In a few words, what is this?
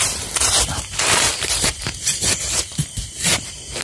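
leaf litter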